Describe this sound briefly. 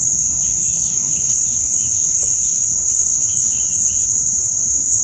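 Daytime insect chorus: a steady, unbroken high-pitched drone of crickets or cicadas.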